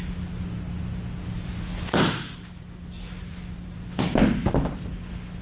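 Baseballs hitting a catcher's gear in sharp knocks during a catching drill: one knock about two seconds in, then a quick cluster of three or four near five seconds.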